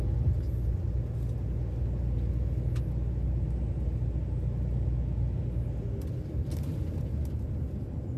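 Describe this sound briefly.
Low, steady engine drone and road noise heard inside a truck's cab while driving.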